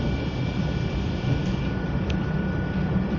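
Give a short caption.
Inside a passenger train running along the line: a steady rumble from the wheels and running gear, with a faint steady high whine, slowly growing a little louder as the train picks up speed.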